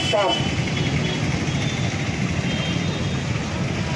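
A man's voice trails off in the first half second, then the steady low rumble of street traffic.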